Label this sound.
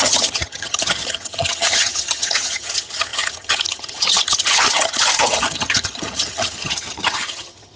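foil wrapper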